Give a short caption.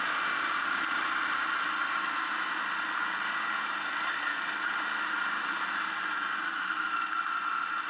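Car engine and road noise heard inside the cabin while driving, with a steady high whine over it.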